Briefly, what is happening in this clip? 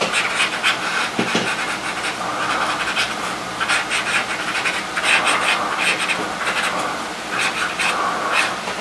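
Fine-tip drawing pen scratching faintly on paper in short, irregular strokes.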